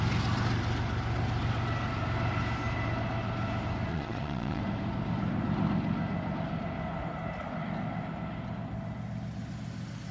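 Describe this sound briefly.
CSX intermodal freight train rumbling away, its low rumble slowly fading as it recedes.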